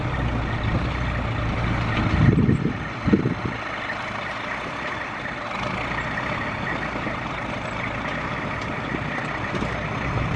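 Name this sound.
truck engine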